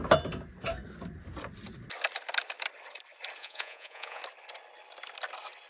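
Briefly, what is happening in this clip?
Scattered clicks and light knocks of hand tools and car parts being handled while a front support bracket is refitted on a Range Rover.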